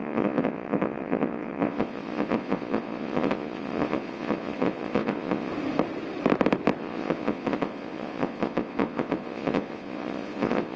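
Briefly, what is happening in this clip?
Fireworks display.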